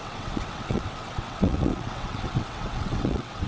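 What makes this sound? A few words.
freight train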